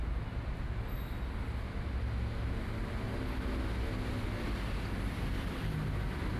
Beitou, Taipei - under the MRT track
北投區, 台北市 (Taipei City), 中華民國, 23 October 2012